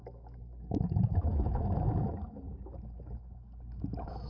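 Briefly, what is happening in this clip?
Underwater sound of a diver breathing through a scuba regulator.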